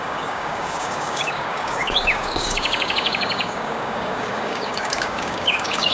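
Outdoor ambience with birds chirping: a few short high chirps and, about one and a half seconds in, a quick trill of about eight rapid repeated notes over a steady hiss.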